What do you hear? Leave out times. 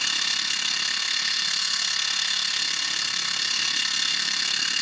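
Pneumatic air hammer running in long steady bursts, driving a tight-seized part out of the front steering knuckle.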